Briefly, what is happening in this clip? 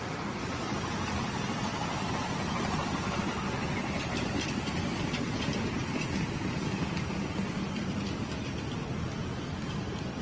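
Potato-handling machinery running: a conveyor belt and crate filler loading seed potatoes into wooden crates, a steady mechanical rumble with potatoes tumbling.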